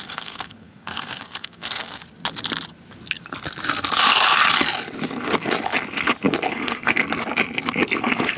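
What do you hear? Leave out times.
Close-miked eating sounds: chewing and wet mouth noises from mouthfuls of rice mixed with soy-sauce-marinated raw crab, with a wooden spoon scooping in a ceramic bowl.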